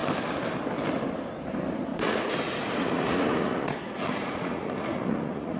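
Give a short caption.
Fireworks display.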